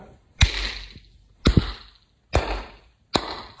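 A hand striking a hard surface four times, sharp knocks about a second apart, each dying away quickly.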